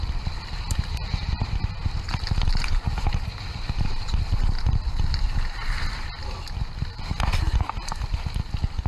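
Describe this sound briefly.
Mountain bike running fast down a gravel trail: wind buffets the microphone with an uneven low rumble over the hiss of tyres on gravel, broken by frequent sharp clicks and rattles from the bike over bumps.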